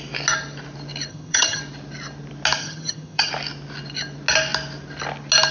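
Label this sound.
utensil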